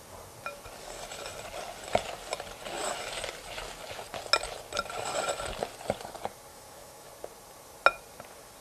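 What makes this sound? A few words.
whisk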